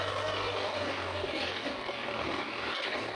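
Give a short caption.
JCB backhoe loader's diesel engine running close by, its note rising and falling several times as the front loader lifts, carries and tips bucket loads of soil.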